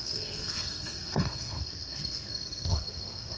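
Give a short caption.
Steady, high-pitched pulsing trill of insects in the forest, with a few sharp knocks as a metal pot and camp stove are handled.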